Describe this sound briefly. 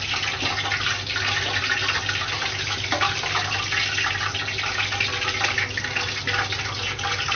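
Pork frying in hot oil in an aluminium pot, sizzling and crackling.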